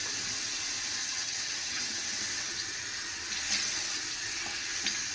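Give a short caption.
Bathroom sink faucet running, a steady stream of water falling into the ceramic basin.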